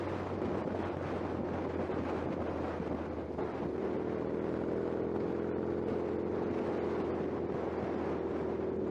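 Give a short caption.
Motorcycle engine running under way. Its note climbs slightly.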